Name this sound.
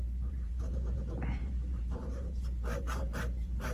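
pen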